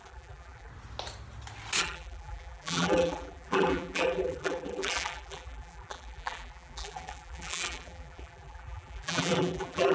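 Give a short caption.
A Nerf foam-dart blaster firing repeatedly, with darts hitting plastic water bottles and the bottles knocking over onto the table: a string of sharp clacks and knocks in uneven clusters, some with a short hollow ring.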